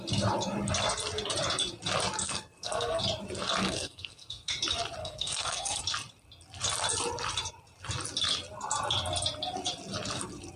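A hand mixing a wet gram-flour batter of shredded potato and onion in a glass bowl: quiet, irregular squelching and squishing that starts and stops, with brief pauses.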